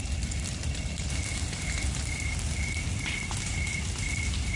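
Brush fire crackling: dry vegetation and felled wood burning, with many sharp pops over a low steady rumble. A high, even chirp repeats about twice a second from about a second in.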